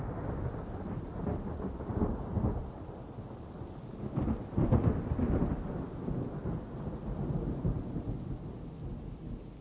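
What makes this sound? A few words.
thunder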